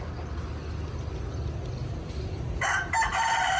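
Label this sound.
rooster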